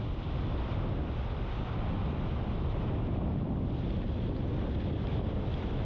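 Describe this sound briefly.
Strong wind steadily buffeting an action camera's microphone, mixed with rushing water from a J/99 sailboat running fast downwind through rough seas.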